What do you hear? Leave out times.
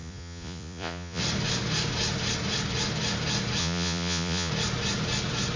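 Electric motor of a Clausing 13 x 36 engine lathe humming steadily, with a few light clicks.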